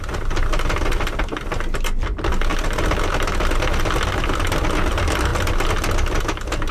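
Sentro 48-needle plastic circular knitting machine being cranked steadily round, its needles clattering in a fast, continuous run of clicks as they rise and fall to knit a round.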